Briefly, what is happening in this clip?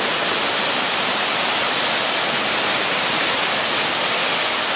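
Floodwater pouring over a dam and crashing into the river below: a loud, steady rush of white water that does not let up. The river is in severe flood.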